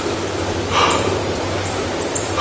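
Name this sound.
footsteps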